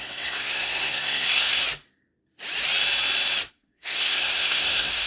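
Cordless drill spinning a Fantom FR18 nitro engine crankshaft chucked in its jaws, with a sanding sponge pressed against the crank to polish off oxidation. The drill's whine rises as it speeds up, and it runs in three spells broken by two short gaps, about two seconds in and about four seconds in.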